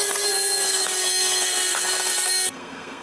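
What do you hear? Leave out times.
Bench grinder with a buffing wheel running with a steady hum while a steel cleaver blade is polished against it.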